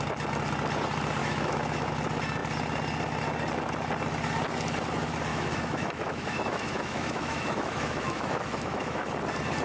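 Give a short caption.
Vehicle engine running steadily while driving at about 45 km/h, a low hum under wind and tyre noise picked up by an onboard camera.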